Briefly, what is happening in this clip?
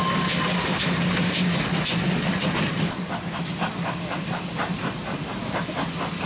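Large steam locomotive and its tender running past close by, with wheels clattering over the rail joints and steam hissing.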